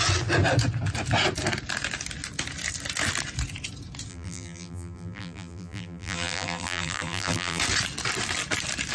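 Plastic bubble mailer and paper insert crinkling and rustling as they are handled and opened, with a sharp snap about two and a half seconds in and a quieter stretch in the middle before the crinkling picks up again.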